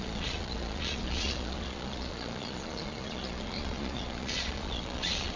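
Black-collared starling giving short, harsh, raspy calls: a pair near the start, another pair about a second in, and a quicker run near the end. A steady low rumble runs underneath.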